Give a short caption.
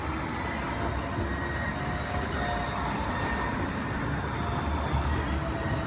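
Sirio low-floor electric tram approaching and rolling slowly past close by, a low rumble that grows steadily louder, with faint whining tones over it.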